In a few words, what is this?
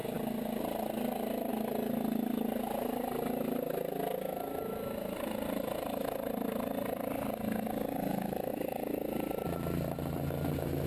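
helicopter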